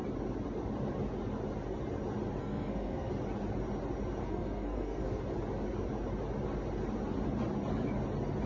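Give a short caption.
New York City subway car running along the track, heard from inside the car: a steady, even noise with no let-up.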